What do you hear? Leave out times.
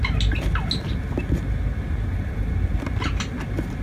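Two-day-old quail chick peeping, with many short high chirps coming on and off, along with light clicking taps as it pecks at crumbled feed on a plastic lid.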